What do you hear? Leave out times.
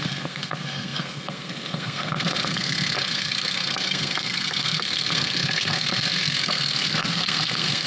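Mountain bike ridden along a dirt trail: scattered clicks and rattles from the bike jolting over bumps.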